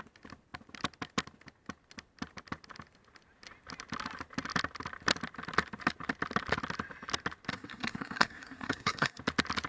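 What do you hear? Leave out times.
Mountain bike descending a rough dirt and gravel trail, the bike and its mounted camera rattling and clattering over stones and bumps.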